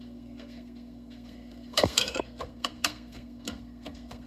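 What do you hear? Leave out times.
A plastic meat chopper tapping and scraping against a stainless steel skillet as ground turkey is broken up and stirred.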